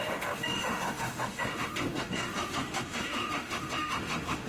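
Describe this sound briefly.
Steam locomotive whistle sounding for a road grade crossing: a long blast, a brief one.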